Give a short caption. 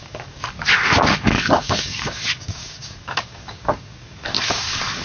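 Pages of an album photo book being turned by hand, with paper rustling and sliding in several short bursts.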